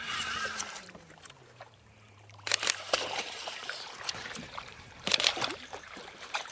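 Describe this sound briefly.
Boat motor running, its pitch rising and falling as it is throttled up and back down, with scattered sharp knocks around the boat.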